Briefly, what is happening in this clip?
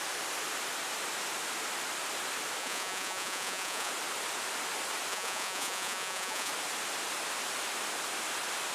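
Steady, even rush of a tall multi-tiered waterfall's water plunging and splashing onto rock.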